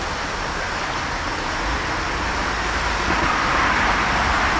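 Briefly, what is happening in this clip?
Steady rush of flowing creek water, with a low wind rumble on the microphone.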